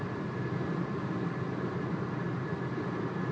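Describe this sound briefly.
Steady low rumble of a running car heard from inside its cabin, with no other sounds standing out.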